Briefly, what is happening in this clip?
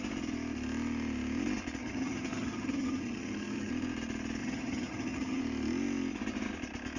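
Two-stroke single-cylinder enduro dirt bike engine revving up and down under load on a steep loose climb. The engine note keeps rising and falling, with the throttle blipped and held.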